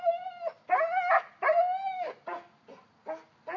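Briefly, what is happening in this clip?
Young Cane Corso whining and crying.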